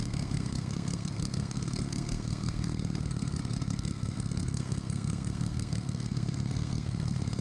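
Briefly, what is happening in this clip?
Home-built three-cylinder four-stroke model ship-diesel engine running with a rapid, even beat.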